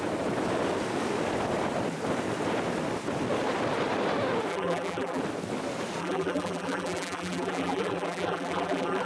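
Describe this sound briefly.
Strong gusty wind blowing over the microphone, with rough, choppy wind-driven water; the level rises and falls with the gusts.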